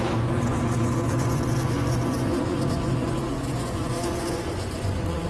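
A housefly buzzing, its hum wavering in pitch and growing a little fainter toward the end.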